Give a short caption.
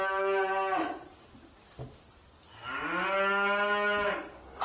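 Black Angus cattle mooing: two long moos.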